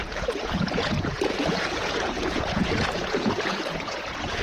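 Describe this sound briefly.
Water splashing and lapping against a sea kayak's hull as it is paddled across choppy sea, with wind rumbling on the microphone in uneven gusts.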